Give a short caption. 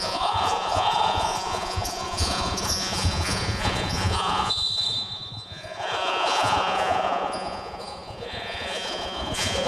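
A basketball bouncing on a wooden court, with people talking and calling out through most of it, all echoing in a large sports hall.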